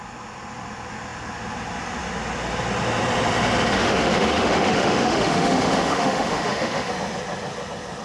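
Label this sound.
diesel locomotive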